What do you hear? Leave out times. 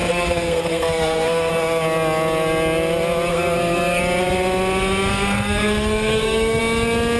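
Yamaha 100cc two-stroke kart engine running at race pace, close to the microphone.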